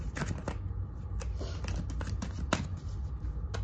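A tarot deck being shuffled by hand: a run of quick card clicks and rustles, with one sharper snap a little past the middle.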